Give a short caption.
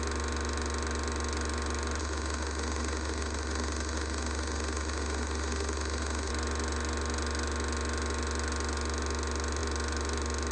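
Film projector running steadily: a constant mechanical whir with a low hum, from the playback of a silent 16mm home movie.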